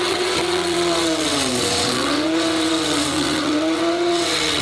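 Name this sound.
car engine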